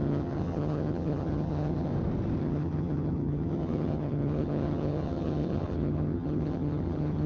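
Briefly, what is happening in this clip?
Dirt-track race car's engine running steadily at low to moderate revs, heard from inside the car's cockpit.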